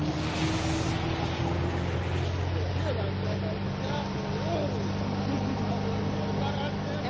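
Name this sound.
motorboat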